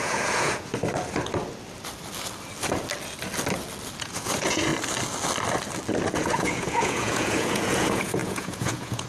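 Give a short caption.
Scattered light knocks, clicks and rustling of things being handled on a table.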